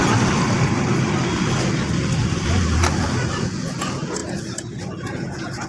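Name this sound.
road traffic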